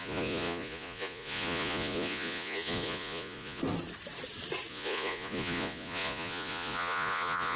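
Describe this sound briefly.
Kitchen tap running into a stainless steel sink while stainless pots are rinsed, with scattered clanks and knocks of metal on metal.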